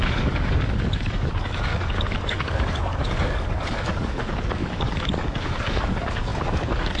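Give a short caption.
Wind buffeting the microphone of a handheld camera carried by a running runner: a loud, steady rumble with crackling, with no pause through the whole stretch.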